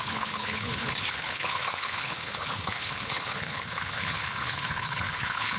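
Tilapia frying in hot oil in a wok: a steady sizzle with fine crackling. One sharp click sounds about a second in.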